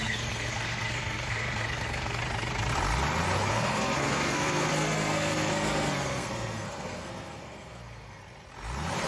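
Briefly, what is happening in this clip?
Hino J08C inline-six diesel engine of a 1996 Hino Ranger truck idling.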